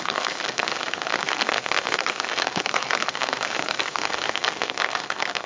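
Cloth bandana being rubbed and dragged through long, rain-wet grass: a dense crackling rustle full of small quick clicks and swishes, soaking up the water on the blades.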